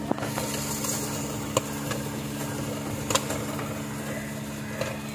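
Street popcorn machine running with a steady hum, its cast-iron pot full of popped corn, with a few sharp pops of kernels bursting, spaced a second or more apart.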